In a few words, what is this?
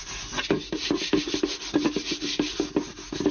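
pot scrubbing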